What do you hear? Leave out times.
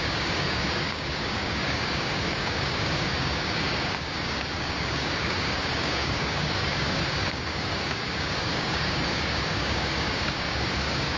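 Steady rain falling in rainforest: an even hiss with a few faint sharper drop taps.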